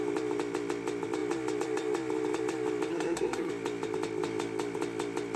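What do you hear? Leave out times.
A 2002 Kawasaki KX500's single-cylinder two-stroke engine idles steadily just after a cold start, on a freshly rebuilt top end.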